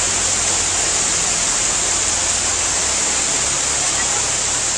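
Steady rushing hiss of a heavy typhoon downpour together with fast-flowing floodwater, unbroken and at an even level.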